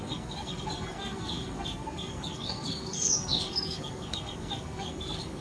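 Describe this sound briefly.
Mallard ducklings peeping: a constant stream of thin high peeps.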